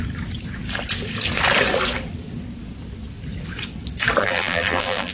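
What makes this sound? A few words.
fish splash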